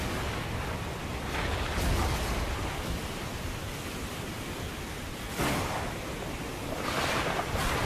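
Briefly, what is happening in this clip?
A storm soundscape.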